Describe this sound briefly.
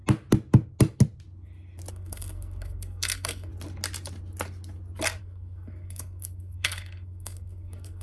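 Light clicks and knocks of small objects being handled.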